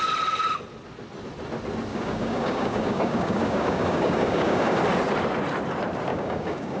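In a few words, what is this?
steam train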